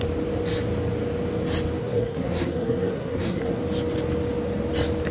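A pen drawing lines on a paper strip on a tabletop: about seven short, faint scratching strokes, under a faint steady hum.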